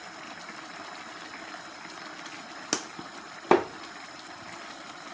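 Tomato-based paella sauce simmering and bubbling steadily in a wide pan, stirred with a wooden spoon that knocks sharply against the pan twice, about two and a half and three and a half seconds in.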